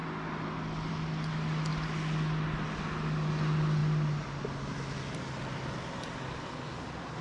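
A steady engine hum that drops in pitch and gets quieter about halfway through.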